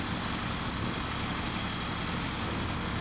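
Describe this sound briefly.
Miniature-railway diesel locomotive running steadily under way, heard from the open coach right behind it, over a constant rush of wheel and wind noise.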